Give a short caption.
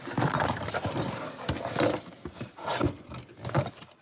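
Cardboard packaging rustling and scraping as a clamp-on bench vise is unpacked.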